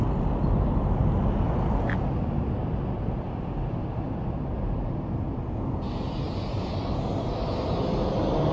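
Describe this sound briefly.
Highway traffic with big rigs passing.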